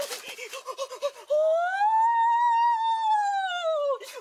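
A man's high-pitched wavering whimpering cry, then one long wailing howl that rises and falls over nearly three seconds before breaking back into quick whimpers.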